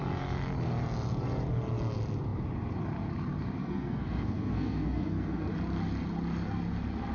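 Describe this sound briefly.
Street stock race cars' engines running around a paved oval, their pitch rising and falling as the pack laps.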